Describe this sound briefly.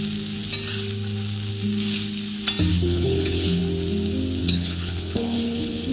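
Peas and green beans sizzling in a stainless steel frying pan while a spatula stirs them, with irregular clicks and scrapes of the spatula against the pan.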